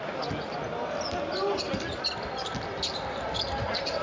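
Arena sound of a live basketball game: a steady crowd murmur with scattered short, high-pitched squeaks and knocks from play on the court.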